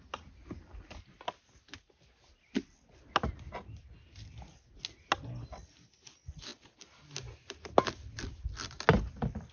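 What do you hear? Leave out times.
Knife work on a wooden board while preparing fruit: irregular sharp taps and clicks of the blade, with handling noises between them.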